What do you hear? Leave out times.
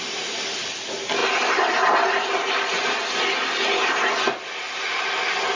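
Plasma cutter (Eastwood Versa-Cut 40) arc hissing loudly as the CNC torch cuts thin sheet steel.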